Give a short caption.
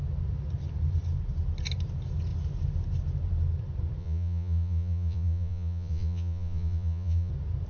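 A steady low rumble throughout.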